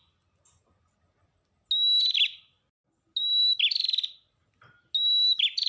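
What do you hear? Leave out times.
Red-headed prenjak (a prinia) singing: loud, shrill, high repeated phrases delivered in quick bursts of two to four strokes, with short pauses between bursts.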